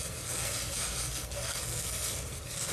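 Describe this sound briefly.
Gloved hands tearing and shredding cooked chicken off the bone, with plastic rustling and small irregular clicks and taps against a bowl, over a low steady hum.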